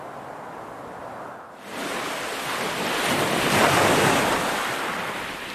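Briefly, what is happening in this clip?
Ocean surf.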